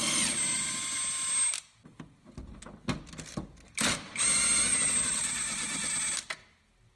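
Cordless drill-driver spinning out the bumper's fixing bolts in two runs of about two seconds each: a steady whine that dips slightly in pitch as it starts and then holds. A few short knocks and clicks come between the runs.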